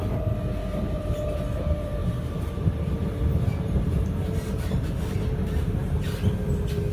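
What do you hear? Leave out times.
Interior of an SMRT C751B metro car running on the track: a steady low rumble of wheels and running gear, with a whine that slowly falls in pitch, and occasional clicks.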